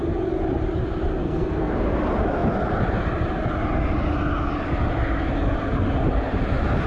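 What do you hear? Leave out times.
A distant engine drones, its pitch sinking slowly, over wind buffeting the microphone.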